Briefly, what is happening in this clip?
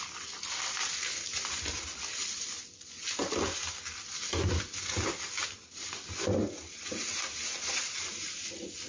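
Thin plastic bag crinkling and rustling as it is twisted and knotted shut around a frozen block of grated carrot. A few soft knocks come through.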